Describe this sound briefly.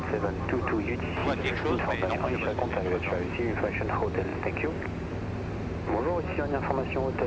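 Steady drone of a Robin DR400's single piston engine and propeller in cruise, heard from inside the cockpit, under almost continuous talking.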